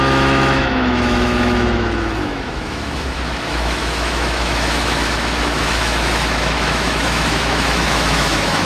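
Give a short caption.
16-foot motorboat's 40 hp engine pulling up to a stop: it runs steadily.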